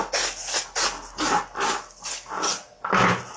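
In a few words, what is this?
wiping cloth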